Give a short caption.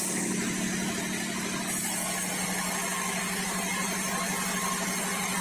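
Large sawmill band saw and its drive running steadily with a continuous mechanical drone and hum.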